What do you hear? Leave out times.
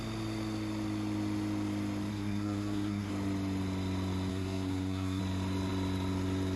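Rotax 912iS fuel-injected 100 hp flat-four aircraft engine turning its propeller at ground idle, moments after its first start.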